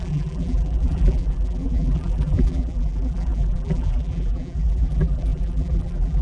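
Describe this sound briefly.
Car driving: a steady low rumble of engine and road noise.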